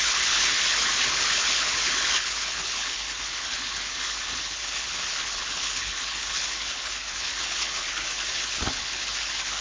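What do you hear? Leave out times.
Soaked raw rice and mutton sizzling in oil in an electric skillet while being stirred with a spatula.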